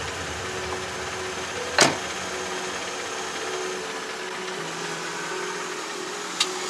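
A Mercedes-Benz W211 driver's door shuts with a single sharp thump about one and a half seconds in. The car's engine keeps running steadily as the car moves slowly off.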